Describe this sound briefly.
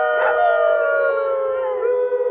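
A chorus of many huskies howling together, long overlapping howls that mostly fall in pitch.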